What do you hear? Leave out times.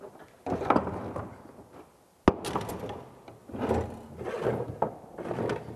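Tools and fittings being handled and set down on a wooden workbench: irregular knocks, clatter and rustling.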